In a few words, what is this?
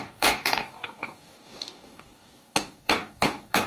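hammer on anvil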